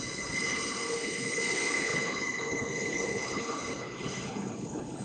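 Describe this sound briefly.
Bombardier R142 subway train pulling into the station alongside the platform: a steady rumble of wheels on rail with high wheel squeals that come and go, loud throughout.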